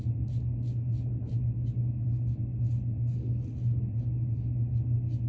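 Gillette Rocket double-edge safety razor scraping through lathered stubble in short, quick strokes, about three or four a second. A steady low hum runs underneath.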